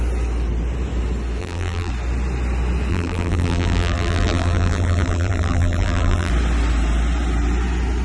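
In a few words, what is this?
bulldozer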